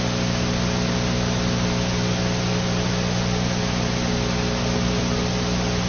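Steady electrical mains hum with hiss from a VHS tape's silent stretch, playing on without change.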